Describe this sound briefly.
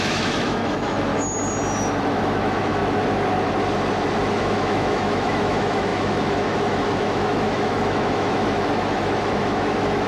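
V/Line T class diesel-electric locomotive idling, a steady engine note with several held tones.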